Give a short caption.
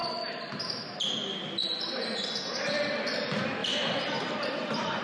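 Basketball game sounds echoing in a gym: a basketball bouncing, sneakers squeaking on the hardwood, and players', coaches' and spectators' voices.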